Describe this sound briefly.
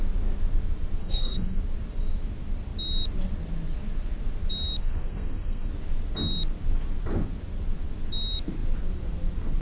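Hospital patient monitor beeping.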